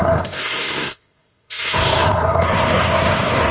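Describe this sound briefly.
Gravity-feed airbrush spraying pearlized white paint, a steady hiss of air broken by brief trigger releases, over the steady hum of an air compressor.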